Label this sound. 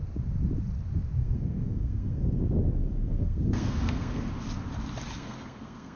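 wind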